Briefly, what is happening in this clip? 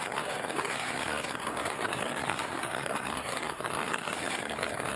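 Loud, steady rush of airflow over the onboard GoPro microphone of an X8 flying wing in cruise, with the aircraft's motor and propeller running underneath. The higher part of the rush dips briefly a few times.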